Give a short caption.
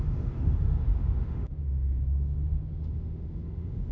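Road noise inside a moving car: a steady low rumble of engine and tyres.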